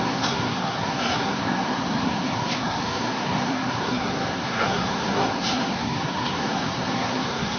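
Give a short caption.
Steady machinery noise runs throughout, with a handful of sharp knocks and taps from wooden tools and a wooden mold frame handled on a steel table.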